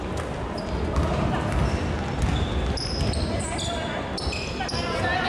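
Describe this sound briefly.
A basketball being dribbled on a wooden court during play, with many short sneaker squeaks on the floor and players' voices calling out, echoing in a large sports hall.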